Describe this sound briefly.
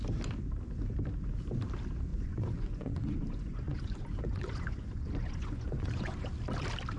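Water lapping and splashing irregularly against the hull of a moving kayak, over a steady low wind rumble on the microphone.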